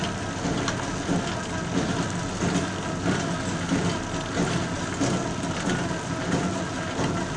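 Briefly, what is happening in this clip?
Gur batasa (jaggery sugar-drop) making machine running.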